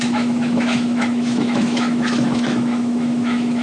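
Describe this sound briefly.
Silky Terriers panting in short, quick puffs while they wrestle.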